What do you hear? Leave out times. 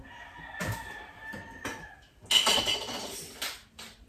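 Kitchen clatter of a frying pan and utensils at a gas stove: a string of irregular clanks, taps and scrapes as food is handled in the pan.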